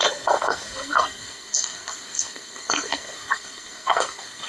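Close-miked eating sounds: chewing a mouthful of rice and rajma, with an irregular run of short mouth clicks and smacks, the sharpest just after the start.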